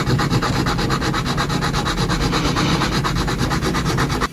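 Diamond needle file rasping back and forth across a small die-cast model car's base in rapid, even strokes, cutting a channel in it. The filing stops suddenly near the end.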